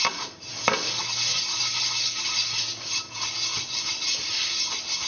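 Bristle brush rubbing oil across a flat frying pan, a steady rasping scrub, with a light knock on the pan about a second in.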